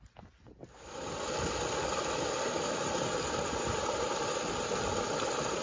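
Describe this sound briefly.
Small alpine meltwater stream splashing over a low rock ledge, heard close up as a steady rush of water.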